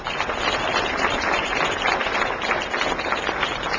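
Audience applauding: many hands clapping densely and evenly.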